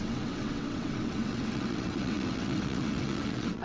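Steady low roar of a commercial kitchen's gas burners and exhaust ventilation, running at high flame under a wok and a charbroiler.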